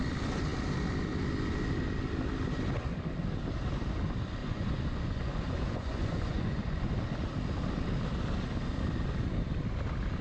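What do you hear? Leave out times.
Adventure motorcycle running as it is ridden, its engine note mixed into a steady rushing noise.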